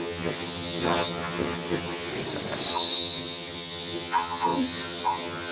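Crickets chirring in a steady, continuous high-pitched drone, with a few faint small clicks about four to five seconds in.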